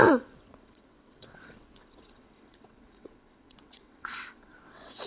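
A short vocal sound sliding down in pitch just after the start, the loudest thing here. Then close-miked chewing with small fork clicks, and a bite into a piece of pear about four seconds in.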